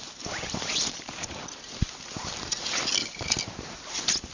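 Footsteps trudging through deep snow: irregular crunching and swishing steps.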